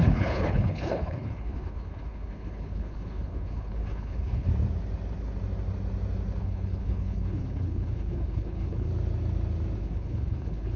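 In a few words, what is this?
train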